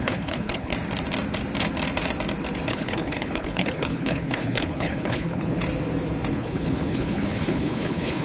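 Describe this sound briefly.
Metal shopping cart rolling over a tiled floor, its wheels and wire basket giving a steady rumbling rattle.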